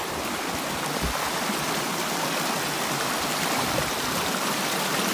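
Shallow stream running over rocks in small riffles: a steady rushing and burbling of water that grows slightly louder toward the end.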